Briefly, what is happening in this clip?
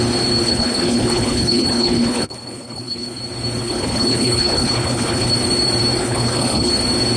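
A machine spindle running and a twist drill cutting into steel, with a steady high-pitched whine over the cutting noise. It breaks off abruptly and resumes several times.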